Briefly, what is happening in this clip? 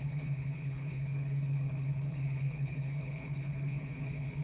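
1966 Ford Mustang GT's A-code 289 V8 idling steadily, with no revving.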